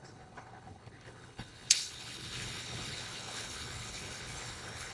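Automatic car wash's cloth roller brushes and water washing over the windshield, heard faintly through the glass from inside the car as a steady wash of noise. A sharp click about one and a half seconds in.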